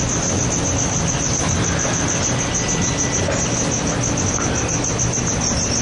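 A faint, steady, high-pitched trill of rapid, even pulses over low room noise, with a couple of faint clicks a little past the middle.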